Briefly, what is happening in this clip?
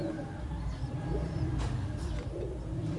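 Domestic pigeons cooing over and over.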